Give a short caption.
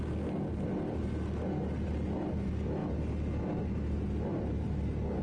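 SVARZ-MAZ-6235.00 trolleybus running on its route, heard from inside: a steady loud rumble of motor and road noise whose low part keeps cutting in and out, with a faint high whine.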